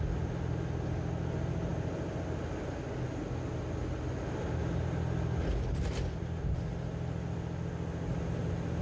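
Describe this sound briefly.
Steady engine drone and tyre and road noise heard inside a vehicle's cab at highway speed.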